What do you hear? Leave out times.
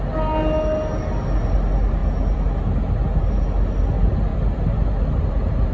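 V/Line N class diesel-electric locomotive running steadily as it rolls slowly along the platform.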